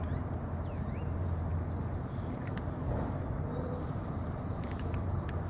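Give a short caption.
Outdoor background: small birds chirping in short, thin notes over a steady low rumble.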